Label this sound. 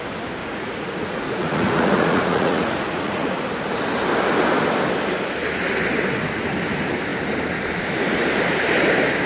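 ocean waves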